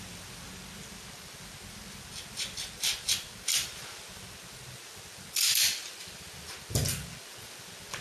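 A few short clicks and scrapes of hand work at a wall, a louder brief rasp about five seconds in, then a dull thump, over a faint low hum.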